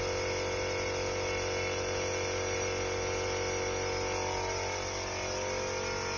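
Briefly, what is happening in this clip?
Shrink-film packaging machinery running steadily: a continuous motor and fan hum with a high whine.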